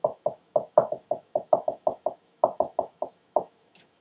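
Dry-erase marker writing on a whiteboard: a quick, uneven run of short taps and squeaks, about five a second, that stops shortly before the end.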